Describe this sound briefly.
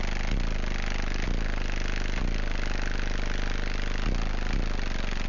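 Car-audio bass demo through a wall of twelve Crossfire XSV2 15-inch subwoofers, heard from inside the vehicle's cabin at extreme level.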